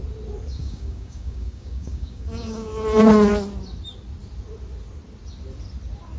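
A honeybee buzzing close past the microphone near the middle: one brief buzz that swells and fades over about a second and a half.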